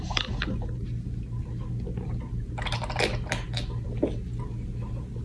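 A sip from an aluminium drink can, with the loudest clicks right at the start, then soft mouth clicks and smacks while tasting. A denser run of small clicks comes about two and a half to three and a half seconds in, over a steady low hum.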